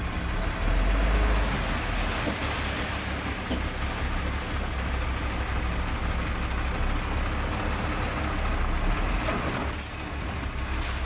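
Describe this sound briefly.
Diesel engine of a HOWO dump truck running steadily while its tipper bed is lowered after unloading river sand.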